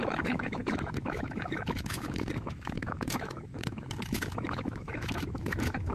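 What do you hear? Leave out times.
Hand bricklaying on a patio border: irregular sharp knocks and clicks of bricks and hand tools, with scraping between them and a mallet tapping the bricks down.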